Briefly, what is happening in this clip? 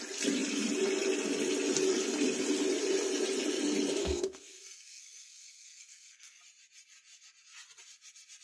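Bathroom tap water running from a single-lever mixer into a ceramic washbasin, splashing over gloved hands as they are rubbed together.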